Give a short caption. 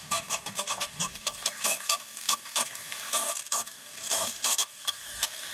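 Water from a garden hose pouring through a cattle float valve and splashing into a plastic bucket as it fills, with many irregular sharp clicks and knocks.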